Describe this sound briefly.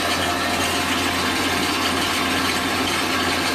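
ZC40/210 combination corn grinder and rice mill running loud and steady while grinding dried corn kernels fed from its hopper.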